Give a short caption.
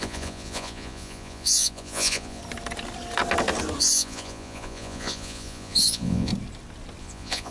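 Scattered sharp clicks, knocks and rattles of hand work fitting corrugated electrical conduit along a wooden shed wall.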